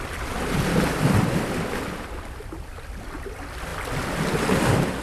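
Ocean surf washing up on a sandy beach: a steady rush of breaking waves that swells and eases, dying away near the end.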